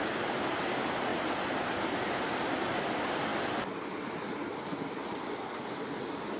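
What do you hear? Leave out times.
Steady rush of a mountain brook tumbling over rocks and a waterfall pouring into a pool.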